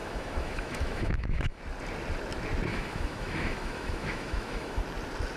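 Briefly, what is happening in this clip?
Flowing river water rushing close to the microphone, with wind buffeting it in low thumps.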